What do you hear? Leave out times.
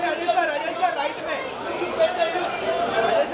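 Many voices chattering and calling out at once, overlapping so that no words stand out: a crowd of press photographers.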